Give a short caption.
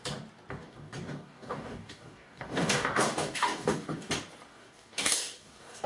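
Small metal parts and hand tools clinking, rattling and knocking on a workbench as pieces are handled and fitted, in irregular clusters with short pauses between.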